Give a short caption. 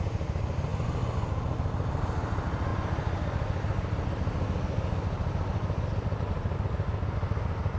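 Motorcycle running, with a steady low rumble of engine and wind noise on the microphone.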